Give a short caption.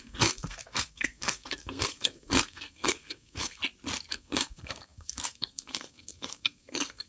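Close-miked eating.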